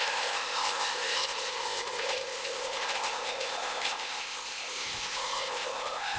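Several electric RC racing boats running together, a mix of high-pitched whines that rise and fall as the boats race and turn.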